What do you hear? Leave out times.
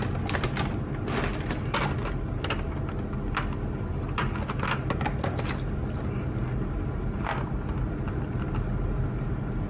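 Art-supply packaging being handled.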